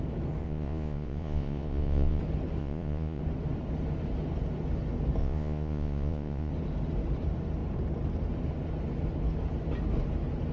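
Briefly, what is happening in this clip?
Steady low rumble of a car driving on a city street, heard from inside the cabin: engine and tyre road noise.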